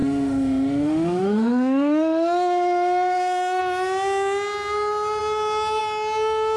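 Outdoor warning siren winding up as a noon signal: its tone rises steadily for about three seconds, then holds a loud, steady pitch. At the start it overlaps a steady steam whistle.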